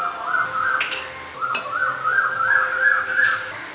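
A bird calling: a quick run of short notes, each rising and falling, in two bursts with a brief break between them, with two sharp clicks among them.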